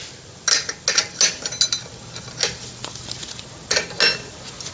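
Steel open-end spanners clinking on the brake lathe's hub-pin lock nut and knob as the lock nut is jammed up against the knob. A string of sharp metallic clicks, loudest about half a second in and again about three and a half seconds in.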